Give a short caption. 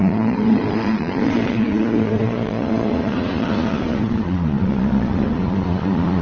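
Car engines revving hard and dropping back over and over while the cars drift sideways, the engine note rising and falling many times.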